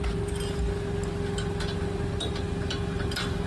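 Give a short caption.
Metal clicks and clinks of a trailer coupler and safety chains being hooked onto a vehicle's hitch.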